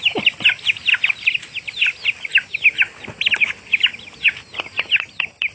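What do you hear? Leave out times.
Young parrot-beak Aseel chicks peeping without pause, a fast run of short falling chirps, as they crowd round to peck at a tomato.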